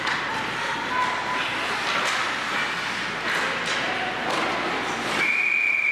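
Ice hockey game in an arena: spectator chatter with sharp clacks and knocks of sticks, puck and boards. Near the end, a referee's whistle blows one steady note for about a second.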